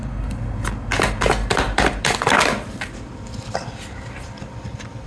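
A tarot deck being shuffled and handled: a quick run of card snaps and riffles between about a half and two and a half seconds in, loudest near the end of the run, then a few soft ticks.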